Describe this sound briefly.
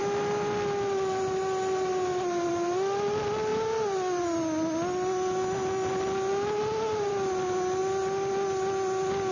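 Motors and propellers of a small long-range FPV quadcopter (Flywoo Explorer LR 4), recorded on board, whining steadily.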